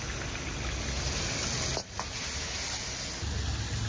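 Steady hiss of a high-flame gas wok burner with food sizzling in the wok. A short sharp click and a brief dip in loudness come about two seconds in.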